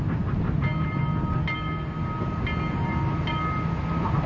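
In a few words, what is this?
train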